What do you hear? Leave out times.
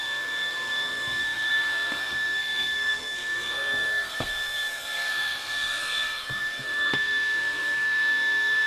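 VTOMAN ToolCore V22 cordless handheld vacuum running on turbo mode: a steady high whine over rushing air, with a few sharp clicks.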